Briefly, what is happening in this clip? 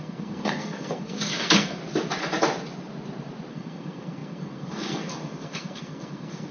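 A Rottweiler moving about a tiled kitchen, rearing up onto the worktop and dropping back down.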